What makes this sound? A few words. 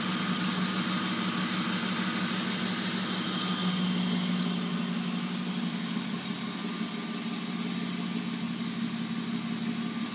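car engine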